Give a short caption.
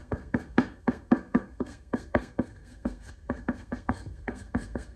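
Oil pastel crayon scrubbed back and forth on paper over a wooden tabletop.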